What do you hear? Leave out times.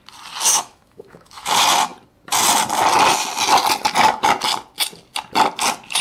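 Loud slurping of pulpy blended pineapple and Sprite through a metal straw from a hollowed-out pineapple. It comes as a run of sucks, some long and some short.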